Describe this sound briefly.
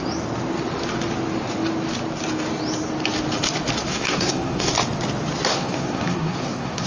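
A kitchen knife cutting through a stiff plastic bleach-bottle mould wrapped around a cement vase, irregular clicks and crackles as the blade works the plastic loose.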